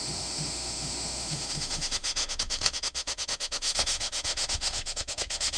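Steel saw blade being hand-sanded with sandpaper, in quick, even back-and-forth strokes, several a second, that start about one and a half seconds in and grow louder. Before that, a steady hiss from a small handheld torch.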